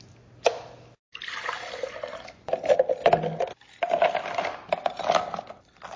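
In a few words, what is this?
blender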